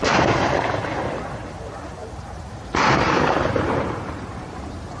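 Two hunting gunshots about two and a half seconds apart, each followed by a long echo dying away over about a second and a half.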